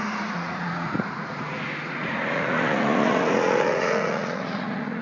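Cars on a race circuit driving past under power, the engine note held steady; a closer pass swells to its loudest a little past halfway through.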